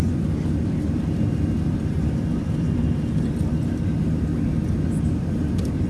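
Cabin noise of an Airbus A319-114 climbing out after takeoff, heard from a seat over the wing: the steady, low-heavy drone of its CFM56 engines and the airflow past the fuselage.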